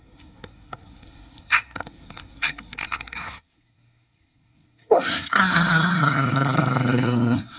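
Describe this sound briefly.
A man gives two long, low howls at a chihuahua. The dog answers with high-pitched howls that rise and fall.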